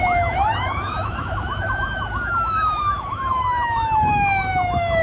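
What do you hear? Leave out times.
Emergency vehicle sirens.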